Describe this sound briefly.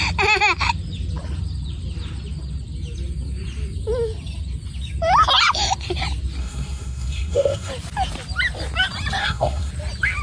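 Chickens clucking and squawking in short, scattered calls.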